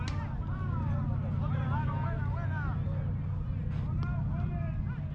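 Players' shouts carrying across a softball field during a live play, with a couple of sharp knocks. A steady low hum runs underneath and grows louder near the end.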